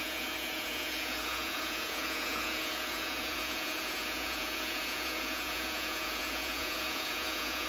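Sunbeam electric stand mixer running steadily, its beaters whirring through egg batter in a stainless steel bowl.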